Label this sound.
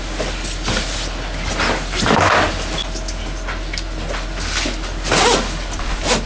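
coat zipper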